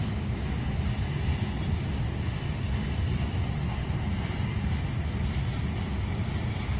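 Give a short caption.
Freight train cars rolling past on the track: a steady low rumble of wheels on rail with a lighter hiss above it.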